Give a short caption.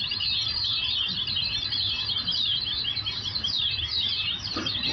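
A flock of white-eyes (pleci) twittering together: many rapid, high chirps overlapping without a break, over a steady low hum.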